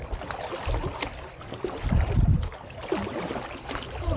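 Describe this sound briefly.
Kayak paddle strokes: the blade dipping and splashing, with water trickling and lapping against the plastic hull.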